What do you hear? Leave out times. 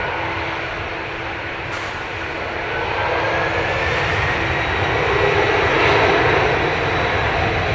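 Twin-engine jet airliner (Boeing 787) on its takeoff roll, its engines running at high thrust.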